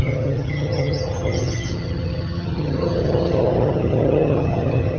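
A steady low hum of several held tones runs under the outdoor ambience. A bird chirps a few times between about one and two seconds in.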